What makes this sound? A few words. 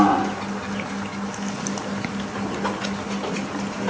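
call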